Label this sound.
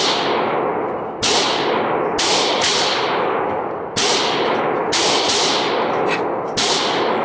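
gunshot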